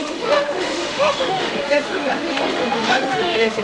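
Market chatter: several people talking at once, their voices overlapping.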